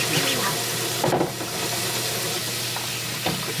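Kitchen tap running steadily into a sink while dishes are scrubbed, with a short knock of a dish a little over a second in.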